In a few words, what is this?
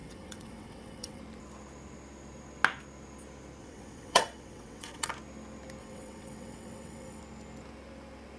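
cake pan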